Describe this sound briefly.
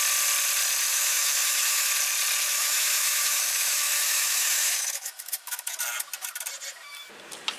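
Ten-needle embroidery machine running a V-stitch around the edges of a hooped towel-and-flannel wipe.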